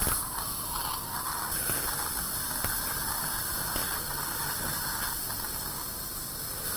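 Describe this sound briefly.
Dental surgical suction tip hissing as it draws fluid at a bloody tooth extraction socket, wavering a little in strength.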